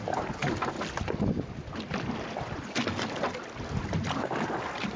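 Gusty wind buffeting the microphone out on open water, with irregular knocks.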